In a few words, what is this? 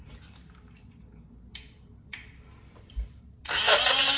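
blender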